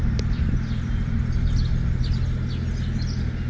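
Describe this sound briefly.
Birds chirping in short, quick calls over a steady low rumble.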